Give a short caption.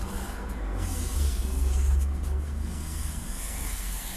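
Felt-tip marker dragged across corrugated cardboard, drawing a long line: a continuous scratchy rubbing.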